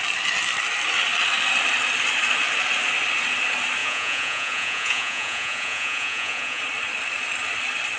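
Rice sizzling and crackling in hot ghee in an aluminium pressure cooker, a steady frying hiss as the rice is toasted with fried onions and whole spices for ghee rice.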